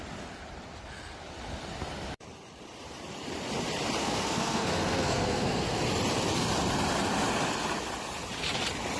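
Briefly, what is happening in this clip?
Sea waves breaking and washing in.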